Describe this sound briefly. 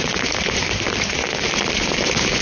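Steady rain falling: a dense, irregular patter of drops striking a surface over an even hiss.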